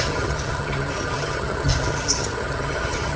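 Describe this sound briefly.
Paring knife working on a stone fruit over a wooden cutting board: a few light knocks and clicks of the blade against the board.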